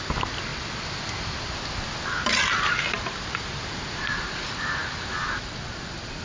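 Outdoor rural background with crows cawing, a short run of calls about three and a half to five seconds in. A brief louder noisy burst comes near the middle, along with a few light clicks.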